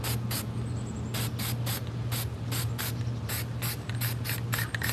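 Aerosol can of Rust-Oleum fluorescent spray paint being sprayed onto a fishing rod in short, rapid bursts of hiss, about three or four a second, with a brief pause about a second in.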